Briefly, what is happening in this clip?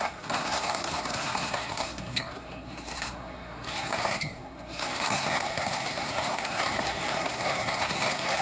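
Hand-cranked coffee grinder crushing coffee beans.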